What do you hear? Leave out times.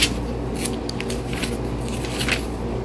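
Thin Bible pages being handled and turned, several faint paper rustles and light taps over a steady low room hum.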